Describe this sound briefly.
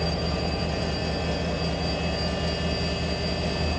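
Renfe class 334 diesel locomotive's Caterpillar V12 engine running steadily as the loco moves slowly past, growing louder as it nears.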